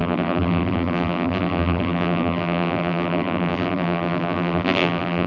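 Newly installed split air conditioner's indoor unit running, a steady rush of air from its fan. The sound cuts off abruptly near the end.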